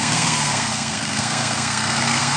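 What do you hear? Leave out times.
BMW GS Adventure motorcycle's boxer-twin engine revving.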